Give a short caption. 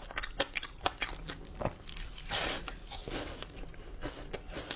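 Frozen passion fruit ice being bitten and chewed: a dense, continuous run of sharp cracking crunches as the ice breaks between the teeth.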